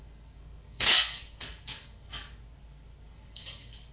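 .177 air gun firing a pellet: one sharp shot about a second in, followed by several fainter clicks and knocks.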